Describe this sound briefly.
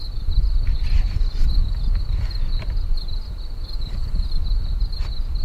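Crickets chirping in a steady, pulsing high trill, with a low rumble beneath and a few faint clicks.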